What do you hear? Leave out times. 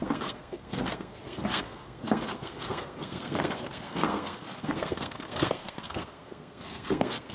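Footsteps on a bare hardwood floor in an empty room.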